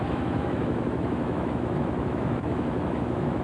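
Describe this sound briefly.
Helicopters flying overhead.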